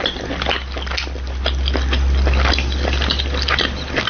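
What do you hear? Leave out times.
Close-miked biting and chewing of barbecue chicken drumstick meat, with many short sharp mouth clicks and smacks.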